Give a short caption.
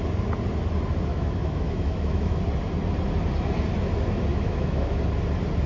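Diesel engine of a Mercedes-Benz OH 1626 L coach, mounted at the rear, running as the bus pulls away at low speed, a steady low rumble.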